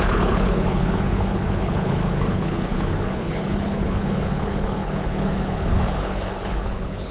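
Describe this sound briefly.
Wind and road noise on a handlebar-mounted action camera as a road bike is ridden: a loud, steady low rumble with hiss above it that slowly fades.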